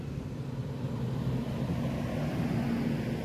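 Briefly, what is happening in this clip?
Frecciarossa high-speed electric train rolling past along the platform: a steady low hum, with the wheels clacking over rail joints again and again.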